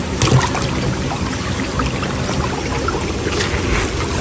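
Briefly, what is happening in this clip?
Shallow stream water running and trickling steadily through a rocky channel.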